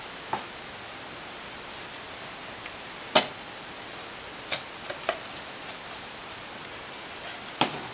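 Stiff card panels of a pink bollworm delta trap being folded and creased by hand, giving a series of short sharp clicks and snaps with light rustling. The loudest snap comes about three seconds in, over faint steady room hiss.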